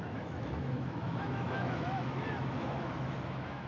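The engine of a heavy armoured police vehicle, a Casspir, running steadily as it drives past, with faint voices in the background.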